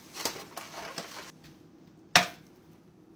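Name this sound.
frying egg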